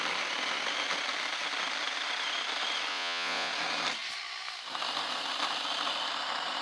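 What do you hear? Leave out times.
Tingmengle 24-volt cordless mini chainsaw with a 6-inch bar running and cutting through a tree branch.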